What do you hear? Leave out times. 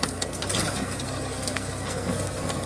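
Tractor diesel engine running steadily under load while driving a Sonalika Challenger rotavator, its blades churning through the soil, with scattered knocks and clatter.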